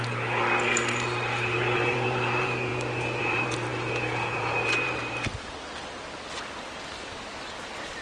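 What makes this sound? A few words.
footsteps in water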